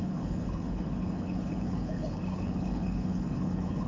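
Boat's engine running steadily, a low even hum under constant background noise.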